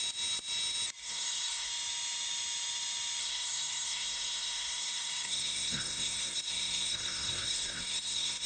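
Steady faint high-pitched hiss with a thin whine in it, briefly dropping out a few times near the start; faint knocks and small squeaks come in from about six seconds on.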